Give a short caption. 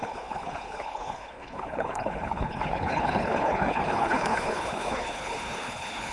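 Scuba breathing through a regulator underwater.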